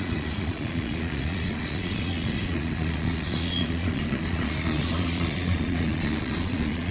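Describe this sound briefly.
Freight train rolling past, its cars rumbling steadily along the rails.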